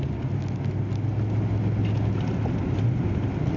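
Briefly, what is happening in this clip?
A car engine heard from inside the cabin while driving over snow, running steadily.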